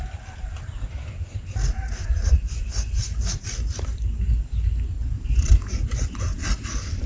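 Steel cleaver scraping along a catfish's skin on a wooden chopping board, in groups of quick rasping strokes starting about one and a half seconds in, over a low rumble.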